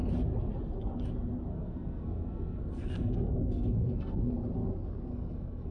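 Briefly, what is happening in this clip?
Car driving at motorway speed, heard from inside the cabin: a steady low rumble of tyres and engine with a held hum, and a few short ticks or rattles scattered through.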